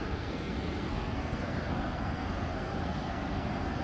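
Steady roar of a large waterfall pouring into a canyon, an unbroken rushing noise with a heavy low rumble.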